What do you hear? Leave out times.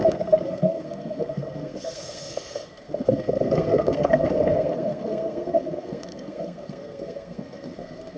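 Scuba diver breathing underwater through a regulator: three short hissing inhalations and three longer bubbling, rumbling exhalations, with quiet water noise between breaths.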